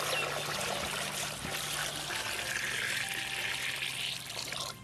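Water being poured in a steady heavy stream into a large kadai on the fire; the pour stops abruptly near the end.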